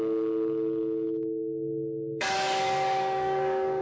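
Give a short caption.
Bronze church bell tolled by a cord pulled on its clapper.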